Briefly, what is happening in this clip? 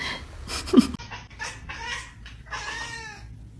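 Domestic cat chattering at something outside a window: two bouts of quick, repeated chirping calls, with a few short lower sounds and clicks before them.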